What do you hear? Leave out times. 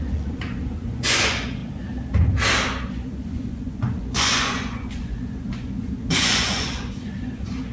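A man breathing hard under exertion during a kettlebell Turkish get-up.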